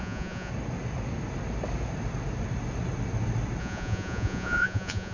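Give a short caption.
Steady low rumble of outdoor background noise with a faint steady high tone.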